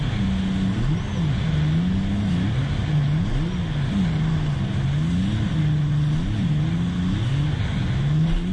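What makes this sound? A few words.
jet ski engine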